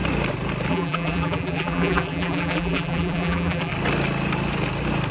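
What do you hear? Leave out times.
Motorcycle engine running steadily at low speed, with many short clicks and crunches of loose stones and rattling as it rides over a rocky trail.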